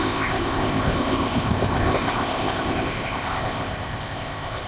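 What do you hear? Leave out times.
GBRf freight train, a locomotive hauling 22 covered hopper wagons, passing through a station at speed.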